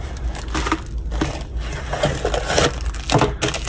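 Tissue paper crinkling and rustling as a tissue-wrapped roll is slid out of a cardboard mailing tube and handled, in irregular strokes with a few louder rustles about three seconds in.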